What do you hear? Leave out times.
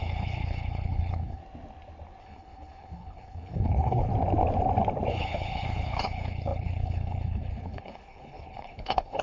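Scuba diver breathing underwater through a regulator.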